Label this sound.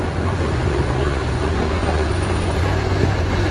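traffic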